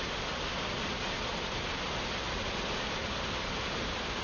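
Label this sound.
waterfall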